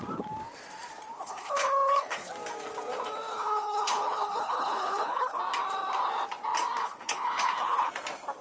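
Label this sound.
chicken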